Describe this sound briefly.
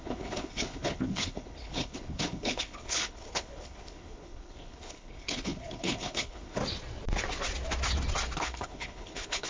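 Steel plastering trowel scraping and spreading joint compound over a plasterboard patch in short, repeated strokes.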